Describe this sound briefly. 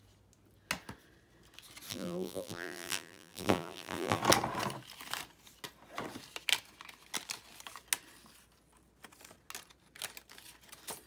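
Plastic die-cutting plates, a thin metal die and cut cardstock being handled.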